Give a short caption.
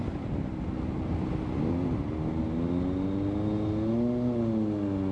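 Kawasaki ZX-25R's inline-four engine revving under way, its pitch rising and falling with the throttle.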